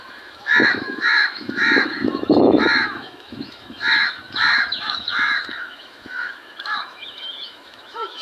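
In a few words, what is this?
birds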